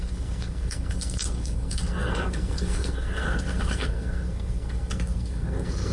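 Raccoons chewing and crunching food, with a quick run of crisp clicks about a second in and a few more later, over a faint steady low hum.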